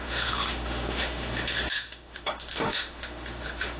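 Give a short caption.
Kitchen scissors snipping and cracking through a boiled lobster's shell: a few sharp snaps spread through.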